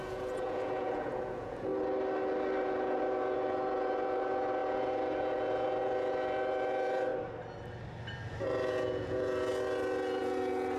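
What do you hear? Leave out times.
Norfolk Southern diesel freight locomotive sounding its horn chord for a grade crossing.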